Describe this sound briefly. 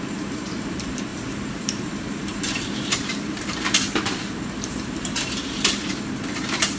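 Coins clinking and buttons clicking at a vending machine, in scattered sharp clicks, over a steady low machine hum.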